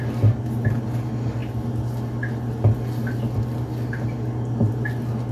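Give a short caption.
Soft squishing of dough being mixed and squeezed by hand in a glass bowl, with scattered small clicks and occasional knocks against the glass, over a steady low hum.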